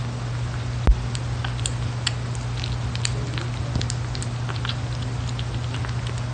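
Kitten eating wet cat food from a stainless steel bowl: faint, quick chewing clicks throughout, with one sharp click a little under a second in.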